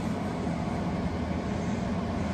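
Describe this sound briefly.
A steady low hum with a faint hiss above it, with no breaks or changes.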